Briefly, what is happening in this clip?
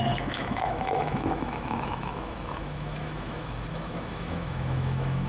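Glass clinking as a beer bottle and a drinking glass are picked up and handled.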